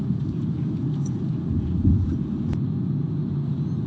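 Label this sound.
snooker balls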